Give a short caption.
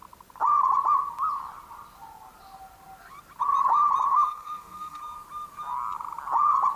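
Zebra dove (perkutut) cooing.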